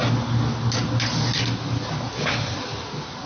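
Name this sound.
spray can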